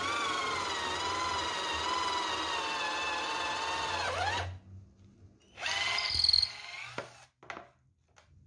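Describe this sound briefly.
Corded electric drill converted to run on an 18-volt battery pack, drilling into wood with a twist bit.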